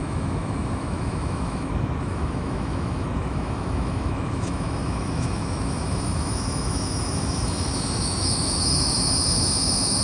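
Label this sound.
insects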